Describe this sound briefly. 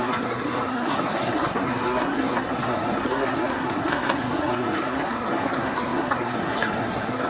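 A pot of spaghetti boiling on an induction hob, bubbling and ticking over a steady low hum.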